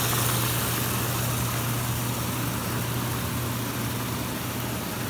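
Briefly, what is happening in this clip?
Hot tub jets running: water churning and hissing with bubbles, over the steady hum of the jet pump motor.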